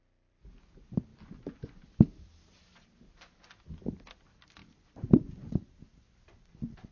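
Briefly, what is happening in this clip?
Microphone handling noise.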